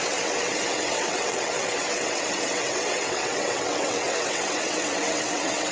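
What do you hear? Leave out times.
Handheld hair dryer blowing steadily at full power.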